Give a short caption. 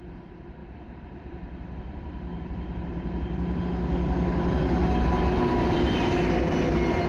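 Freight train led by a 2TE116 diesel-electric locomotive.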